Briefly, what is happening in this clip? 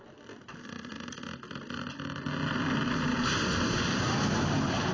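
A ceiling giving way under the weight of a bath after its supporting joist has been cut out.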